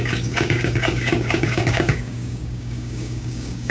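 Wire balloon whisk stirring flour and milk batter in a stainless steel bowl, its wires ticking and scraping against the metal in quick light clicks. The clicking stops about two seconds in, with one more click near the end.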